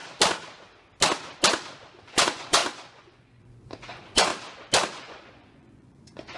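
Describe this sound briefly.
Handgun shots fired in quick pairs as a shooter runs a USPSA stage, about two dozen shots in all.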